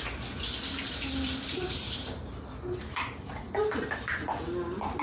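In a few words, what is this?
water tap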